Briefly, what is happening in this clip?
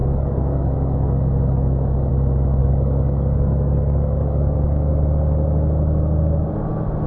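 Motorcycle cruising at steady speed, its engine drone running evenly under wind and road noise.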